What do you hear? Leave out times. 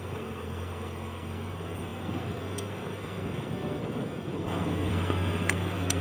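Diesel engine of a Case 570ST backhoe loader running under work, its note shifting up and down.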